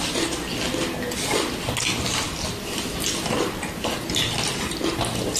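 Close-up eating sounds: wet chewing and lip smacks with many short clicks as rice and chicken curry are mixed and eaten by hand.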